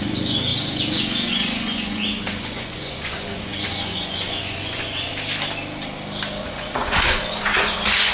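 Interior door being handled and opened: a few loud knocks and clatters near the end, over faint, wavering high chirping earlier on.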